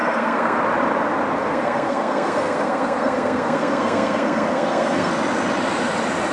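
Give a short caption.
Twin-engine jet airliner's engines at takeoff thrust during the takeoff roll, heard from behind.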